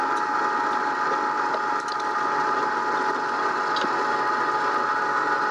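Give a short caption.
Tarrington House compressor ice cream maker running, its stirring paddle churning the freezing ice cream mix: a steady mechanical whir with scattered faint clicks.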